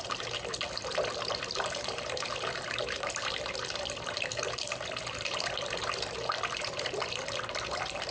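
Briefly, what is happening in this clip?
Fiberglass shell-basin garden fountain: a thin stream of water pours from a small shell held by the fairy figure into the basin below, a steady splashing trickle.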